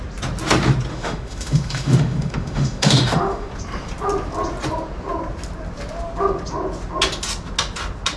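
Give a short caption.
Wire mesh being handled and cut with snips.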